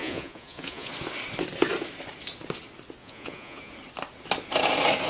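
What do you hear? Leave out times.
Pocket knife slitting packing tape along the seams of a cardboard shipping box: irregular scraping, crackling tape and small knocks of the box being handled.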